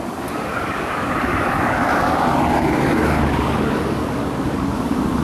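A van driving past on the road, its engine and tyre noise swelling to a peak about two and a half seconds in and then fading away.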